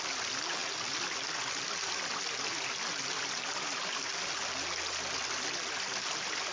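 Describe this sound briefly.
Steady rushing noise like running water.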